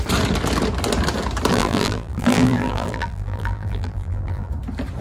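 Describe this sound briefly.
Irregular light clicks and taps of small hard parts being handled at an alloy wheel's centre bore while hub-centring rings are tried for fit.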